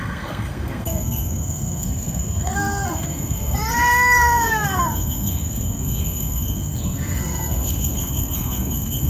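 A young child's high voice giving several drawn-out calls that rise and fall in pitch, the longest and loudest one about halfway through, over a steady high-pitched buzz that sets in about a second in.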